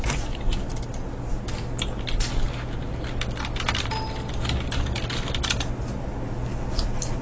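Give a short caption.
Typing on a computer keyboard: irregular clusters of key clicks, most of them in the first two-thirds.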